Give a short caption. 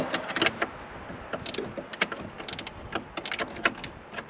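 Metal wrenches clicking and clinking against the boat's steering-shaft nut and helm fittings: many quick, irregular ticks throughout.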